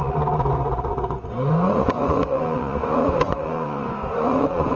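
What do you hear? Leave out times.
Exhaust of a tuned 2006 Ford Focus ST's turbocharged 2.5-litre five-cylinder, free-revved while standing still: about eight sharp blips of the throttle, each rising quickly and falling back to a steady idle.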